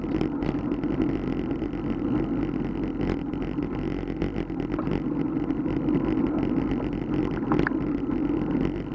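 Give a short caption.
Steady wind and road rumble from a bicycle-mounted camera riding in traffic.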